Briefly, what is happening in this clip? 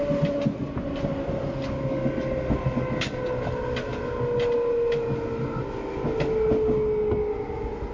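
Seibu 2000 series electric commuter train running, its traction motors humming over the rumble of the wheels, with regular clicks of the wheels over rail joints.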